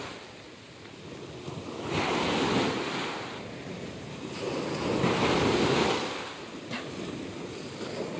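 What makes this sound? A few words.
sea waves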